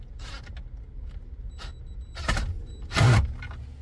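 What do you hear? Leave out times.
Plastic dashboard trim and console parts being handled and pressed into place: scattered light clicks and knocks.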